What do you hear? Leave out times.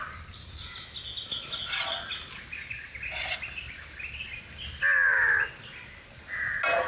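Birds calling.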